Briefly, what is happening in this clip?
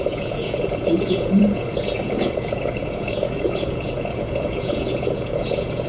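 Small birds chirping, short high calls scattered through, over a steady rushing background noise.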